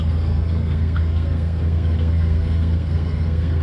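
Steady low background hum, with a few faint scattered clicks of quiet chewing on corn on the cob.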